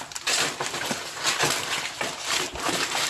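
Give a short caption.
Rustling and crinkling handling noise, covering most pitches.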